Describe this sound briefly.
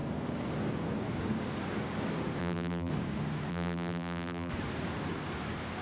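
Heavy rain falling steadily on trees and foliage, an even, dense hiss.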